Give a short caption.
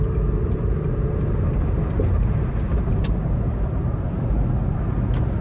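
Car driving, heard from inside the cabin.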